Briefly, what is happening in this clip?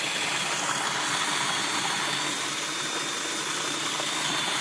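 Drill-driven grain mill crushing malt.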